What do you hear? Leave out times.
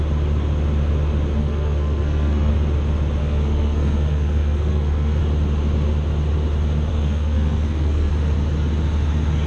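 Cessna 172's piston engine and propeller droning steadily in flight, heard from inside the cabin as a loud, even low hum.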